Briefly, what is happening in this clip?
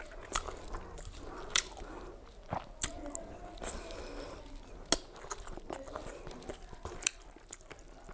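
Close-up eating sounds of rice and fish curry eaten by hand.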